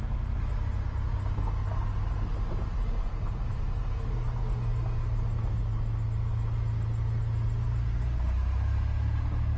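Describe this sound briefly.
Ford 300 cubic-inch inline-six engine of a 1993 F150 pickup running steadily as the truck drives slowly, heard from inside the cab.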